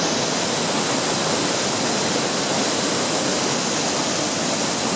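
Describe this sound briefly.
Water at Iguazu Falls rushing over river rapids and the brink of a waterfall, a loud, steady, unbroken noise.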